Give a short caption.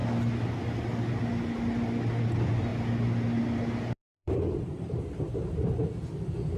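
Electric commuter train at the platform.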